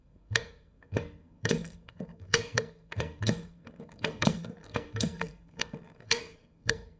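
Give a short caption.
Metal parts of a Textima industrial sewing machine's presser-foot lifter and latch clicking and clacking as the mechanism is worked by hand.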